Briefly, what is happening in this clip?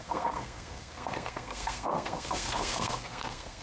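Nylon harness webbing and a padded fabric lumbar pad being handled and pulled on a steel backplate: faint rustling, sliding and small clicks.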